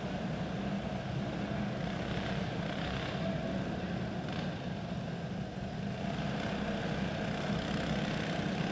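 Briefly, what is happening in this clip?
A pack of dirt-track racing karts with single-cylinder four-stroke clone engines running at speed.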